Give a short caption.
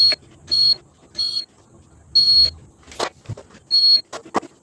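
Hand-press impulse heat sealer beeping as plastic ice tubes are sealed: about eleven short, high, single-pitch beeps at irregular spacing.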